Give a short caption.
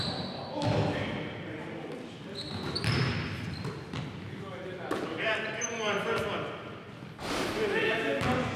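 Basketball being dribbled and bouncing on a hardwood gym floor, with sneakers squeaking and players calling out, all echoing in a large gym.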